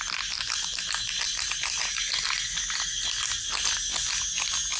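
Whole eels being mixed by hand with spices in a basin: a quick, irregular run of wet squishing and clicking that stops near the end. Insects trill steadily behind.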